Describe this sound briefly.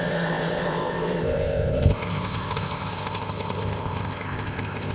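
Small two-stroke moped engines running on the road in several cut-together stretches, the pitch climbing slowly as a moped picks up speed.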